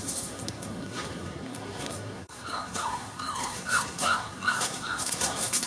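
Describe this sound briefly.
36-day-old German Shorthaired Pointer puppies whimpering.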